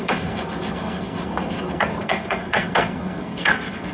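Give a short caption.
Chalk on a blackboard: a string of sharp, irregular taps and short scrapes as a diagram is drawn stroke by stroke. A faint steady low hum runs underneath.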